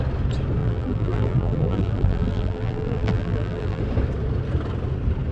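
Steady low rumble of a boat's engine running, with wind buffeting the microphone.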